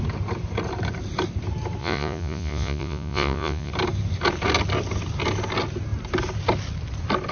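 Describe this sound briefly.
Hand-cranked rope-making machine's gears clicking and rattling as the crank is turned, twisting strands of twine into rope.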